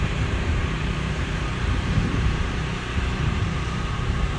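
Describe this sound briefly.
Wind buffeting the microphone: a steady low rumbling noise that swells and eases without break.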